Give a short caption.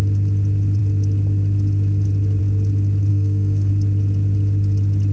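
Steady, loud electric hum of the tank's pump, carried through the water to the submerged camera, with faint scattered ticks above it.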